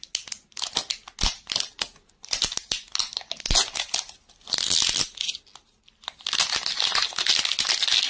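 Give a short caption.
Plastic wrap and foil being peeled and torn by hand off a round toy-capsule lollipop.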